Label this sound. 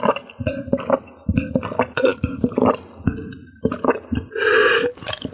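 eating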